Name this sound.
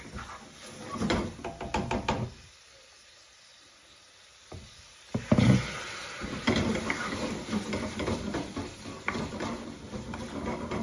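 sizzling pan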